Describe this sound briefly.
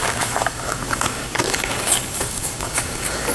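Tarot cards being gathered up off a cloth-covered table: soft sliding and light tapping of the cards.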